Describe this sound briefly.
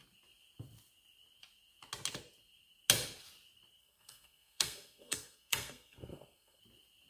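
Long torque wrench ratcheting in short strokes as bolts on an aluminium transmission case are tightened.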